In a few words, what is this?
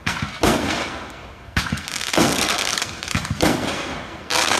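fireworks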